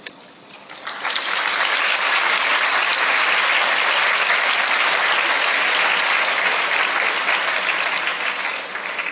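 Audience applauding as a piece finishes: the clapping starts about half a second in, builds quickly to a steady dense patter, and eases off slightly near the end.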